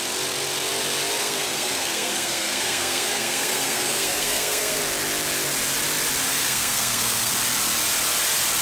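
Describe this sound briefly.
Supercharged V8 of a super modified 2wd truck puller running at low revs.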